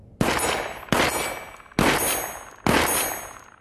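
Four 12-gauge shotgun shots from a Fabarm P.S.S., fired in quick succession a little under a second apart. Each shot is followed by a high metallic ring that dies away.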